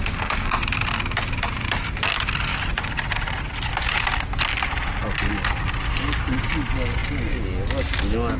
羅東運動公園, Luodong Township - Under the tree
Under the tree, Hot weather, Traffic Sound, A group of people playing chess
Sony PCM D50+ Soundman OKM II